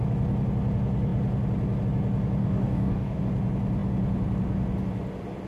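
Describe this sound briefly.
Steady engine drone and road noise heard inside a vehicle's cab at highway speed.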